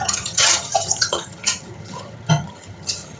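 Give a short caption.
Trading card packs being pulled out of a cardboard hobby box and handled.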